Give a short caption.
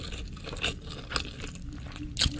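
Close-miked eating sounds.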